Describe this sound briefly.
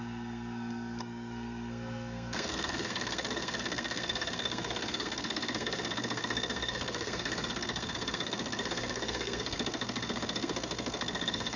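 Steady motor hum, typical of an air compressor running.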